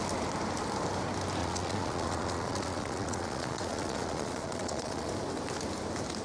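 Steady rain falling under trees: an even soft hiss with many scattered sharp drips.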